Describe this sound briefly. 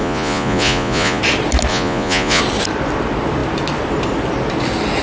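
Sheets of printer paper being handled, lifted and shuffled on a desk: soft rustles and light taps.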